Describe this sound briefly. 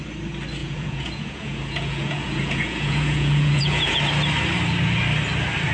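Kecial kuning white-eyes giving short high chirps and quick twittering trills.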